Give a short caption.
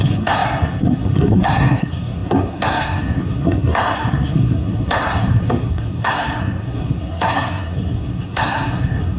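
Metronome beats played over a loudspeaker.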